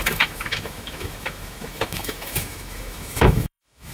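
A few light clicks and taps of handling on the wardrobe, then a melamine-faced wardrobe door shutting with a single sharp knock near the end.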